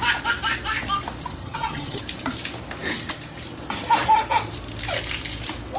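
A toddler laughing and squealing in bursts, over the hiss and splash of water from a garden hose.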